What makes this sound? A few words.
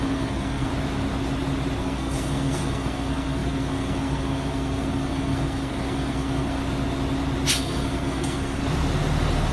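bus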